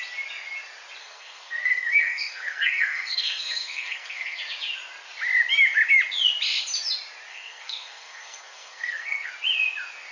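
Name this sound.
bird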